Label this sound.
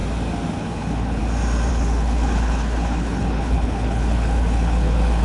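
subway train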